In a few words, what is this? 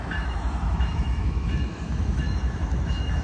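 diesel locomotive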